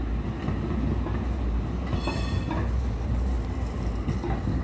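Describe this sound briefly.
Vintage tram passing close by on its rails.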